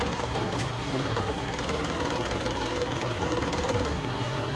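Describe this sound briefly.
John Deere tractor's diesel engine running steadily at low revs, with the typical diesel knock.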